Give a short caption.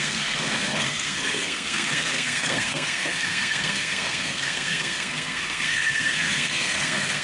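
Slot-car monster truck running around a slotted track: a steady high electric-motor whine with the rattle and clicking of the truck's guide and pickups in the slot and copper rails.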